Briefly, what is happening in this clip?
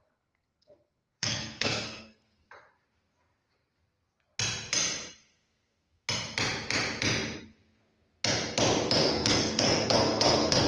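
Hammer driving a chisel into a masonry wall to make room for electrical wiring.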